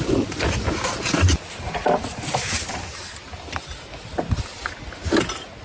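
A hand tool digging and scraping in stony soil around a boulder, with scattered knocks and thuds of dirt and stones.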